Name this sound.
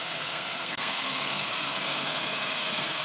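chainsaw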